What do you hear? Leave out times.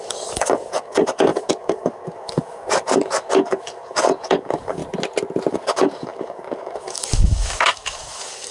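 Irregular light clicks, knocks and scrapes of handling.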